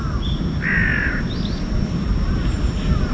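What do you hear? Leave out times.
Birds calling repeatedly in short chirping notes.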